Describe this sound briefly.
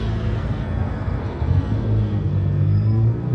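Road traffic.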